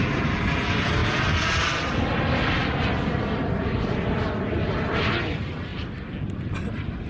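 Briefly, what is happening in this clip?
Wren 160K Pro turbine of a large radio-controlled model jet in flight, a steady rush that swells and fades as the jet makes passes.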